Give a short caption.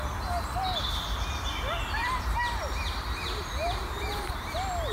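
Birds calling: a run of short calls, each rising and falling in pitch, mixed with fainter, higher chirps from small birds.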